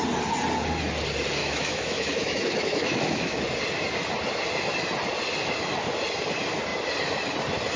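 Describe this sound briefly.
A passenger express hauled by a WAG-9H electric locomotive passing close at high speed.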